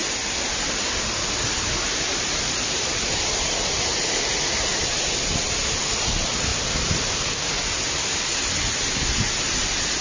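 Steady rush of a rocky mountain stream and waterfall, an even, unbroken hiss of water.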